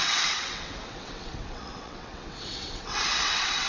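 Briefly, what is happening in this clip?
Hanshin 8000 series electric train at the platform: a low rumble.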